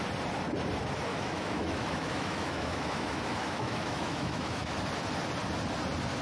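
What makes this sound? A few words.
sea waves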